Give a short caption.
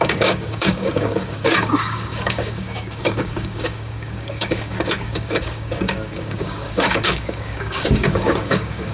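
Irregular metallic clicks and clinks of a spanner on the nut and threaded rod of a steel battery hold-down clamp as it is fitted, with scrapes of the rod against the battery tray.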